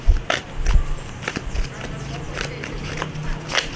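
Tarot cards being handled and shuffled in the hands: about six sharp, irregular clicks of cards striking and flicking against each other.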